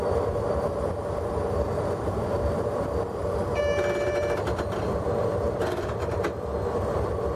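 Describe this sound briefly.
Cab noise of a DB Class 103 electric locomotive running at about 140 km/h: a steady rumble of wheels on track with a constant whine on top.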